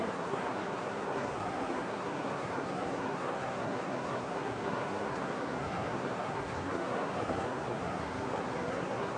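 Steady rush of a mountain river cascading over rock, an even unbroken water noise.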